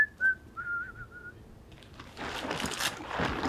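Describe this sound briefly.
A short whistled phrase of a few clear notes stepping down in pitch and ending in a warble.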